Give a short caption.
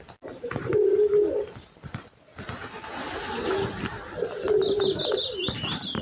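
Pigeons cooing over and over in low phrases, with small birds chirping and trilling high above them now and then. A few sharp clicks cut in.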